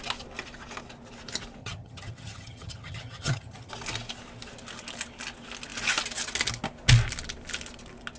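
Packaging of a trading-card hobby box being handled: cardboard scraping and a foil pack wrapper crinkling in short scattered rustles and clicks, with a dull thump a little past six and a half seconds in.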